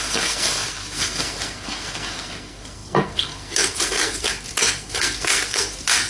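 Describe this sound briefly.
Seasoning dispensed from a small spice container over raw chicken breasts.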